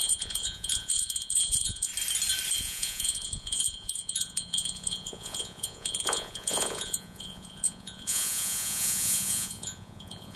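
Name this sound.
wind chime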